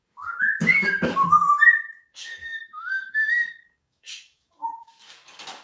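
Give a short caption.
Grey parrot whistling a run of short rising whistled notes that step upward in pitch.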